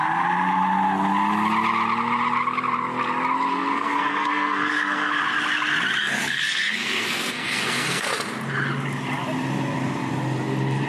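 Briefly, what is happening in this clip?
Drift cars sliding with their tyres squealing almost without a break, while the engines rev up and down, the pitch climbing and dropping back several times.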